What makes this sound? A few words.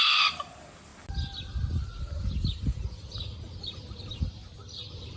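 rooster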